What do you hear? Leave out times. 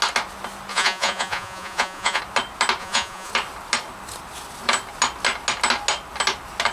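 Aprilia Caponord 1000 gearbox being turned over by hand, giving quick runs of sharp metallic clicks with short pauses between them. The owner takes this for a faulty gear-shift fork, perhaps broken off or with a snapped spring.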